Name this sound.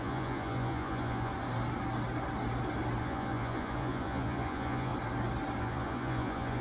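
hum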